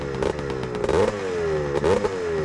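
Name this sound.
motorcycle engine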